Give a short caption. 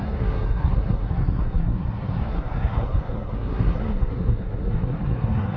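Dassault Falcon 2000 business jet's twin turbofan engines spooling up to takeoff power.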